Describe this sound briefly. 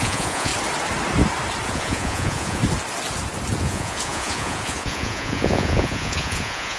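Heavy tropical-storm rain falling steadily, with many fine drop ticks and occasional low thuds.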